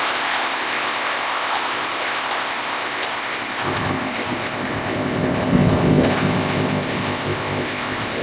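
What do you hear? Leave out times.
Steady heavy rain pattering on a corrugated metal roof.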